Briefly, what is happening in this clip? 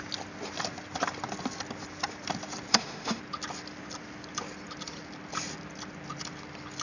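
Wild boar rooting and eating in the dirt.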